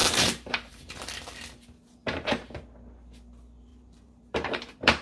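A tarot deck being shuffled by hand. The longest, loudest burst of card flutter comes at the start, followed by a few shorter rustles of cards sliding and slapping together.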